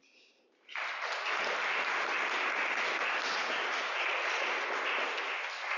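Congregation applauding, beginning about a second in after a brief silence and tapering off near the end.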